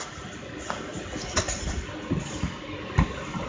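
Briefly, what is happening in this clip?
Irregular soft knocks, clicks and rustles of a blood pressure monitor's cardboard box, cuff and packaging being handled and unpacked.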